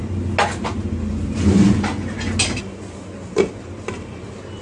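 Glass pan lid with a metal knob being handled and set down on a cooking pan: several sharp clinks and knocks, with a short scraping noise about two seconds in.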